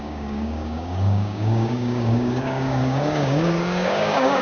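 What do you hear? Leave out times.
Land Rover Freelander's engine revving hard under load as it climbs a muddy slope with its wheels spinning, the pitch rising and falling several times.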